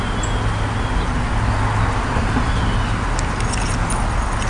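Steady outdoor background noise with faint bird calls, and a few light clicks near the end as the small spinning reel is worked.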